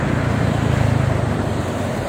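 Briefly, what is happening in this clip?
Steady roar of fast multi-lane highway traffic, with tyre noise from trucks, buses and cars passing below. A low truck-engine drone swells now and then as heavy vehicles go by.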